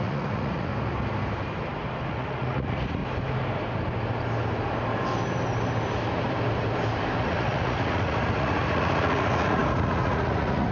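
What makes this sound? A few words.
freight train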